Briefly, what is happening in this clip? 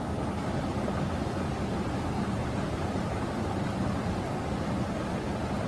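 Creek water rushing steadily over rocks and a small cascade.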